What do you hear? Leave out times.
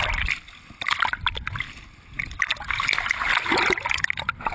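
Fast river water splashing and churning over a camera dipped in and out of the surface, with bubbly underwater gurgling. Loud irregular surges come in two long spells with a quieter stretch between them.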